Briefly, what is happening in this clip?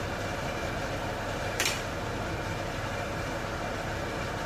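A ladle knocking against a metal cooking pot: about nine short sharp clicks at uneven intervals, over a steady even hiss.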